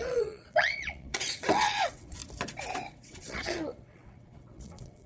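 A child's voice making wordless squeals and cries: a short sliding squeal, a high squeal that rises and falls about a second in, then a loud, hissing shriek and a few shorter cries, dying away about four seconds in.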